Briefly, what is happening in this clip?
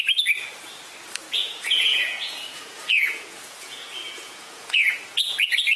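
Red-whiskered bulbuls calling.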